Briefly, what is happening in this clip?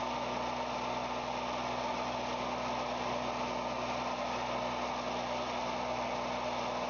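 Spray-injection pothole-patching machine running with a steady, unchanging drone, its engine and air blower driving crushed stone and bitumen emulsion out through the hand-held nozzle.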